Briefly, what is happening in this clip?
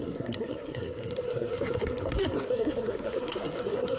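Underwater sound heard through a camera's housing: a steady muffled hum with scattered crackling clicks.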